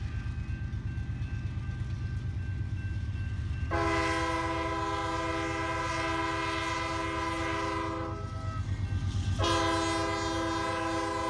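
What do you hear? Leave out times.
Air horn of a CSX GE Dash 8 diesel locomotive sounding the grade-crossing signal.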